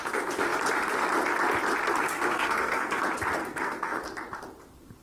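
Audience applauding, starting all at once and dying away about four and a half seconds in.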